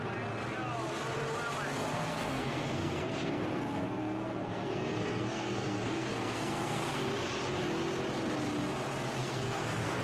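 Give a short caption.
Several sport mod dirt track race cars' V8 engines running hard around the oval. The engine note rises and falls in pitch as the cars pass and throttle through the turns.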